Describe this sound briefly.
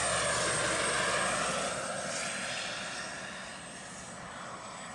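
Large-scale model Mil Mi-24 helicopter in flight: its Taurus turbine gives a steady high whine over the rotor noise.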